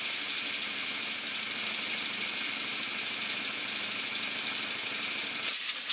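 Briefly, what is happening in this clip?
Compressed air hissing through a small hand-built brass twin-cylinder model steam engine, which runs fast with a rapid even pulse from its cylinders.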